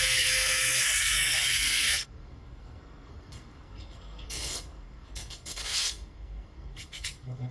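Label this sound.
dental air syringe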